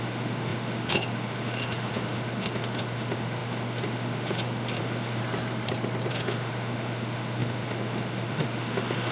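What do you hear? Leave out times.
Small metallic clicks and scrapes of steel tweezers against the coils and deck of a rebuildable dripping atomizer as cotton wick is worked through the coils, over a steady low hum.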